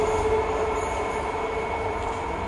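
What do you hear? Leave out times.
Electric multiple unit local train running, a steady rumble with steady whining tones from wheels and motors, easing slightly in loudness early on.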